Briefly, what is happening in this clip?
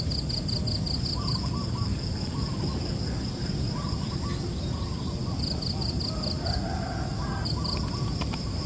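Insects trilling outdoors.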